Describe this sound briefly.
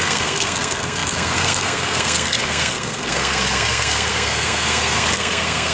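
Semi-trailer truck driving across a soft field with wind rushing on the microphone.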